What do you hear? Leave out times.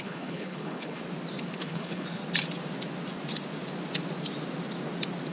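Sharp clicks and light knocks of segmented metal tent pole sections being pulled apart and folded, about a dozen scattered through, over a steady background hiss.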